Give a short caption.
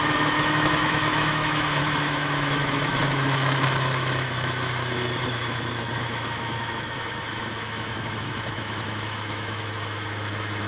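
Motorcycle engine running steadily while riding along, with wind and road noise.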